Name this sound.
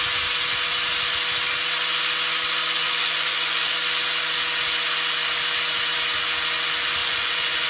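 angle grinder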